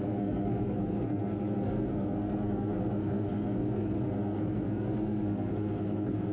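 Offshore race boat's engines heard from inside the enclosed cockpit, running steadily at racing speed with a constant pitch.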